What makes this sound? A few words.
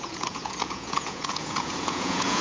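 horse hooves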